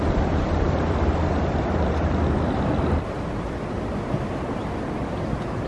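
Steady outdoor background noise with a low rumble that stops suddenly about two and a half seconds in, leaving a quieter, even hiss.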